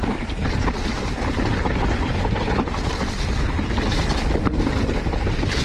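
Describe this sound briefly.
Mountain bike riding down a wet forest dirt trail: tyres rolling over the ground and the bike rattling, with a sharp knock now and then over bumps, and wind buffeting the camera microphone.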